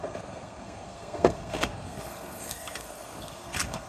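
The rear liftgate of a 2010 Toyota Prius is unlatched and lifted open. Two sharp latch clicks come close together about one and a half seconds in, and another click comes near the end, over a steady low background hiss.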